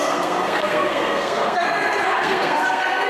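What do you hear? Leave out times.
Voices and chatter echoing in a large sports hall, with several high-pitched squeals that rise and fall.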